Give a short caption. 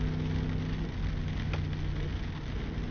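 Pickup truck engine running while driving on a wet, muddy gravel road, heard inside the cab over a steady hiss of tyres and rain. The engine note shifts with speed, and late on it climbs quickly and settles at a higher pitch.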